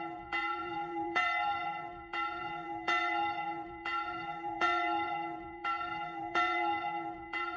La Sentinelle - Département du Nord
Église Ste Barbe
Volée
France métropolitaine, France, 25 March 2021, 14:15